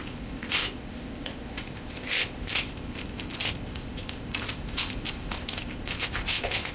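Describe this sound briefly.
Open end of a filled metal paint tube being folded and crimped shut by hand.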